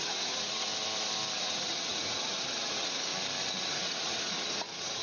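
Chainsaw running at high revs, its pitch climbing in the first second and then holding steady, until the level drops suddenly near the end.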